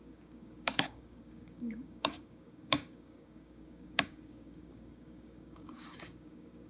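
Metal spoon clinking against the bowl of noodle soup as it is stirred: a handful of short sharp clicks spaced irregularly, with a softer scrape near the end.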